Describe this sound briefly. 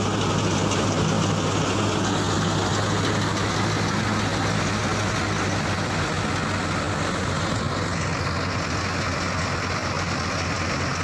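Powertrac Euro 50 tractor's diesel engine running steadily under load, driving a Jagatjit straw reaper through the PTO. The reaper's cutters and blower add a constant whir over the engine's low hum.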